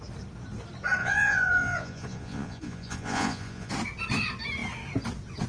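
A rooster crowing once, for about a second, followed about four seconds in by a shorter, higher call.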